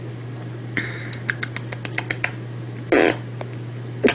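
A run of faint light clicks, a short louder rustle about three seconds in and one sharp click near the end, over a low steady hum: small handling or mouth noises close to the microphone.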